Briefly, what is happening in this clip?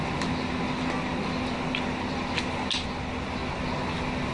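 Steel transmission gears and shaft parts clinking as they are handled by hand.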